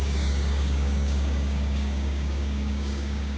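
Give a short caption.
Steady low droning hum that stays even throughout.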